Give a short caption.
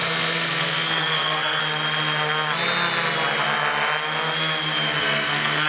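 Quadcopter's electric motors and balanced APC 11x4.7 propellers whirring steadily in flight, heard from on board, the pitch drifting slightly with throttle.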